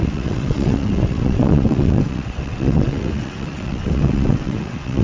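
Wind buffeting the microphone: an uneven low rumble that swells in several gusts.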